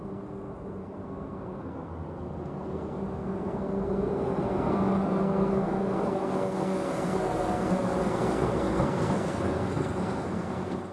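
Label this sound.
vehicle engine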